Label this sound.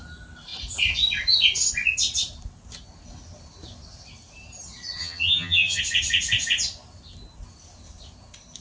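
bird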